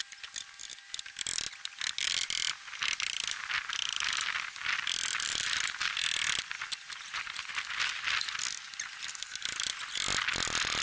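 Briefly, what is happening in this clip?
Scraping, rattling and clicking from hands and tools working on snow-covered metal roofing sheets.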